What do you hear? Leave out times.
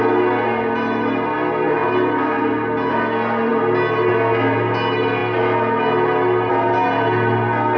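Full peal of four Grassmayr church bells, tuned B-flat, E-flat, G-flat and A-flat, swinging together, their overlapping strokes making a continuous ringing: the plenum that calls the faithful to mass.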